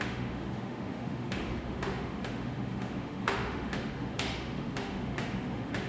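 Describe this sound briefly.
Phoenix-eye fist (single extended index knuckle) striking the round pads of a wall-mounted Chu Gar striking target, pads cut from shoe heels.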